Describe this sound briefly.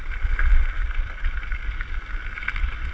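Mountain bike rolling fast downhill on a gravel road: wind rushing over the microphone, tyres crunching on gravel and the bike rattling, with scattered clicks and knocks.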